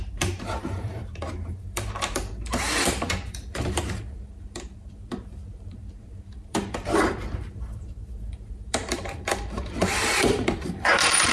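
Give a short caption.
Small cordless screwdriver run in short bursts, driving screws into plastic fender parts, among clicks and knocks of the plastic parts and small hardware being handled.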